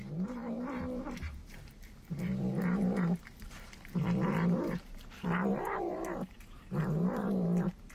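Cat giving five long, low, wavering growling yowls, about a second each, with its teeth in a hanging piece of meat: the growl of a cat guarding food.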